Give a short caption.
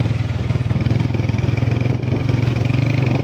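A motor vehicle's engine running at a steady speed while on the move, with wind and road noise over it.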